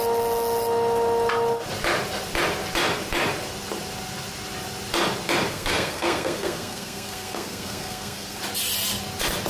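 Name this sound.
drum sander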